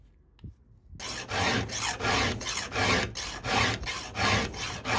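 Round chainsaw file rasping across the cutting teeth of a chain held in a vise, in quick even strokes about three a second, starting about a second in after near silence.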